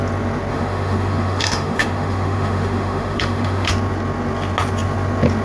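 A person chewing food with sharp mouth and teeth clicks and crunches, about six of them scattered through the middle of the stretch. A steady low hum of room tone runs underneath.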